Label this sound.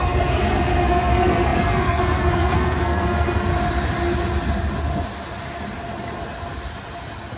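freight train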